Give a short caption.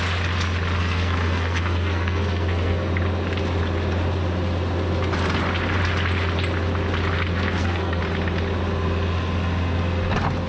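A compact loader's engine runs steadily at a constant hum.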